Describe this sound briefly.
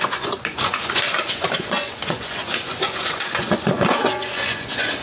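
Spring clips on a BMW 1602's air cleaner housing being unsnapped and the lid lifted off: an irregular run of metallic clicks, clanks and light scraping.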